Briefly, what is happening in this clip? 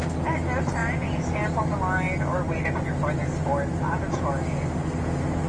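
Steady cabin drone of a Boeing 737-700 in climb: its CFM56-7B turbofans and airflow heard from a forward window seat, a constant low hum. Indistinct passenger voices come and go over it.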